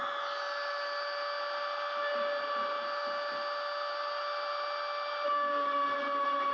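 CNC router spindle running at high speed, its small engraving bit cutting a logo into a metal sheet: a steady whine of several pitches over a cutting hiss. About three-quarters of the way through it gets slightly louder and a lower, broken tone joins in.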